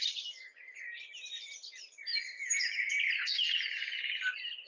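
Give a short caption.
Several songbirds singing together in a dense chorus of chirps and whistles, with louder runs of fast trilled notes now and then.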